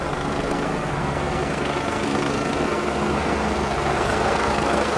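Helicopter flying overhead: a steady rotor beat and engine hum that slowly grows louder.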